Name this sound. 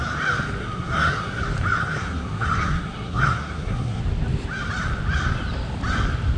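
bird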